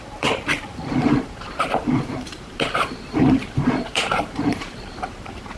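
Thin white centering shims being pulled one by one out of a woofer's voice-coil gap: three sharp clicks with rustling and scraping in between.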